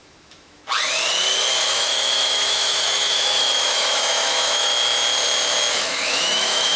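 Electric knife switched on about half a second in, its motor whine rising as it spins up and then running steadily and loud as the reciprocating blades cut into thick upholstery foam. Late on the pitch dips briefly and climbs back.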